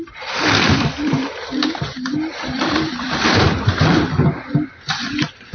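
Leafy bamboo plants and straw-wrapped root balls rustling and crackling as they are pushed and arranged in a cart, loudest about half a second in and again near the middle. A short low hooting note repeats throughout.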